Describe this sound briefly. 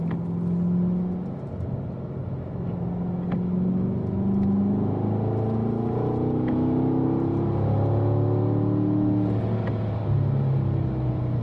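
Corvette Grand Sport's 6.2-litre V8 in third gear at low to mid revs, heard from inside the car. The engine note climbs as the car accelerates, drops as it slows, holds steady.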